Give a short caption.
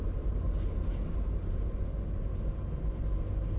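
Alexander Dennis Enviro400 MMC diesel-hybrid double-decker bus heard from inside the lower deck while driving: a steady low rumble of road and drivetrain noise.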